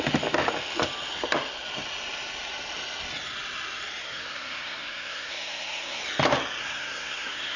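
Steady hiss of an acetylene soldering torch's flame. Scrapes and clicks come from the hot soldering copper being handled in the first two seconds, and there is one louder scrape or knock about six and a half seconds in.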